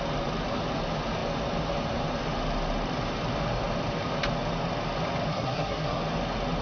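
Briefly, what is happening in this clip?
Flight-deck noise of a Boeing 737-400 taxiing onto the runway, with its CFM56 engines at idle: a steady hum and hiss with a faint steady tone.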